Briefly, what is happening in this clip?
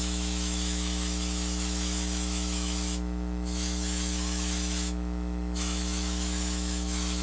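Aerosol can of spray adhesive hissing in several long sprays with brief pauses between them.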